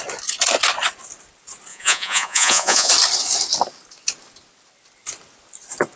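Long grass stems rustling and crackling as a bundle is pushed and arranged by hand against a rock, in several bursts, the longest about two seconds in, with a dull thump at the start.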